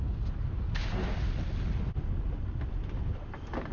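Heavy wind buffeting the microphone on a small open boat at sea, a constant low rumble, with a few knocks about a second in and near the end, and a splash right at the end as a lobster pot is thrown overboard.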